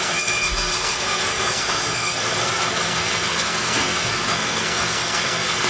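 A meat saw running steadily, cutting through lamb carcass.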